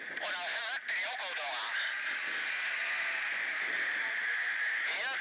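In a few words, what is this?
voice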